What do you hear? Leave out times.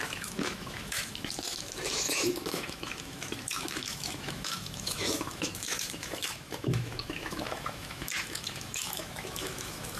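Close-up wet eating sounds: soup-soaked chicken pulled apart by hand, with chewing and sucking, made of many short wet clicks, squelches and crunches in an uneven stream.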